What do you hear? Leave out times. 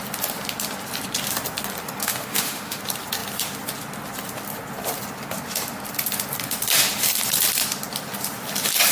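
Packaging being handled by hand.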